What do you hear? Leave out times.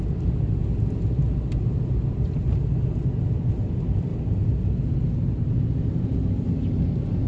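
Steady low road and engine rumble of a car driving at highway speed, heard from inside the cabin, with tyres running on wet pavement.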